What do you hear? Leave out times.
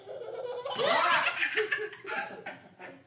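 A toddler laughing hard.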